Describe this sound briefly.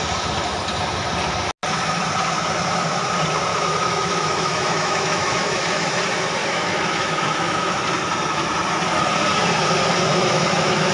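Old diesel engine running steadily under load, driving a flour mill through flat and V-belts: an even mechanical din with a thin steady whine.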